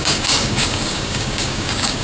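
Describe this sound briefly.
Hands twisting a rubber band around folded cotton fabric between two disposable-diaper wheels: faint handling noise with scattered sharp little clicks and rustles.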